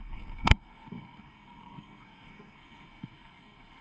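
Steady rush of river water around a kayak in moving current, with one sharp knock just under a second in.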